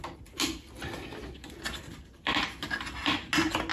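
Aluminium folding camping table being assembled, its leg frame clipping into the tabletop's bars: a single click about half a second in, then several sharper clicks and knocks of metal and plastic in the last second and a half as the legs seat.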